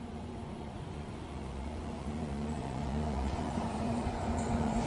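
A motor vehicle's engine running close by, with a steady low hum that grows gradually louder.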